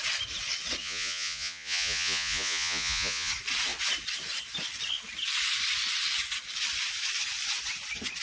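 Backpack sprayer's nozzle hissing steadily as it sprays, louder for about a second past the middle, with light rustling and scuffing of steps through the plants.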